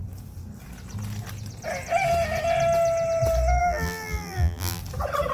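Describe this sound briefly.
A rooster crowing.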